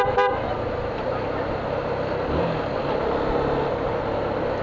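Three quick toots of a vehicle horn in the first half second. Then the steady drone of a Suzuki Gixxer 150 motorcycle riding at an even pace, with road and wind noise.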